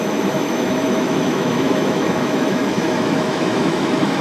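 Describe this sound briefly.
A DB class 425 electric multiple unit pulling away from the platform. Its electric traction gives a whine of several tones that slowly rise in pitch in steps as the train gathers speed, growing louder over the rolling noise of the wheels on the rails.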